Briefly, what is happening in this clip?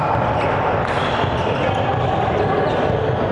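Basketball being dribbled on a hardwood gym court during a game, short bounces over the steady, echoing din of the gym and players' voices.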